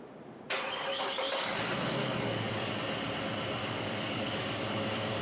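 2005 Jeep Liberty's 3.7-litre V6 cranked by the starter about half a second in, catching after about a second and settling into a steady idle. It is misfiring on cylinders 4 and 6, caused by ignition coils with shorted secondary windings.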